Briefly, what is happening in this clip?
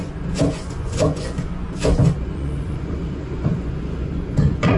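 Kitchen knife chopping green vegetables on a wooden cutting board.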